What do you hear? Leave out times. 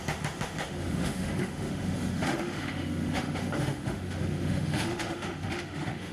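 Crawler excavators at work.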